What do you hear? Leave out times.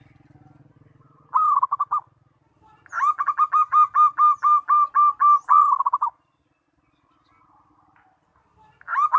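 Zebra dove (perkutut) cooing.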